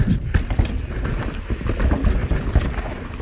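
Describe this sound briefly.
Norco Sight full-suspension mountain bike descending a forest dirt trail: tyre noise on the dirt with a constant rattle and clatter of the bike's chain and frame over bumps. The wheels knock and clatter over the wooden cleats of a log ride and the planks of an elevated boardwalk.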